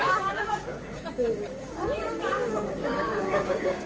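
Indistinct chatter: several people talking at once, their voices overlapping.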